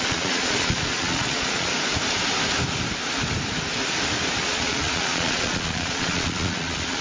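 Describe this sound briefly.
Small waterfall pouring down a rock face into a shallow stream: a steady rush of falling water, with wind buffeting the microphone underneath.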